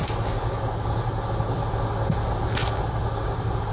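Steady low background hum with faint handling noises: a soft thump about two seconds in and a light click shortly after, as a paper leaflet and the phone are moved about.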